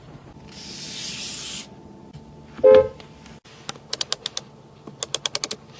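The knurled rotary temperature dial of a Bentley Continental GT's climate control being turned, giving two quick runs of crisp detent clicks, about six and then seven. A brief hiss and a short pitched tone, the loudest sound here, come before the clicks.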